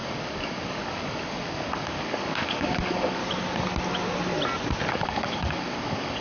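A scattering of small sharp clicks and knocks over a faint steady hiss, most of them in the middle seconds and the loudest about three and a half seconds in, with a few faint high peeps.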